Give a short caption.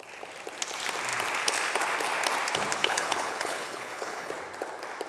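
Congregation applauding.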